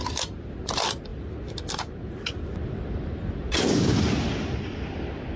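Savage 110 BA Stealth bolt-action rifle in 6.5 Creedmoor. A few light clicks come from the rifle being readied, then it fires a single shot about three and a half seconds in, and the report rolls away over the next couple of seconds.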